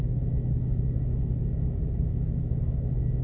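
Car engine idling, a steady low drone heard from inside the cabin.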